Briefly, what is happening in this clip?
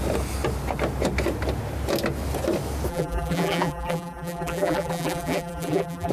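A plastic engine-bay cover being worked into place by hand: a scatter of irregular clicks, knocks and scrapes of plastic against the parts around it, over a low steady hum.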